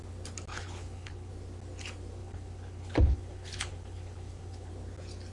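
Soft rustles and small clicks of Bible pages being leafed through to find a passage, over a steady low hum. There is one louder thump a little past the middle.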